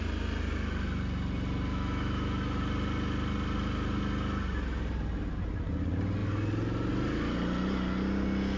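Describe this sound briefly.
Quad bike engine running while riding, its pitch rising and falling as the throttle opens and closes.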